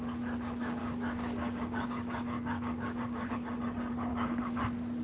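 Doberman Pinscher bitch in labour panting fast and evenly, several quick breaths a second, the breathing of a dam whelping. A steady low hum runs underneath.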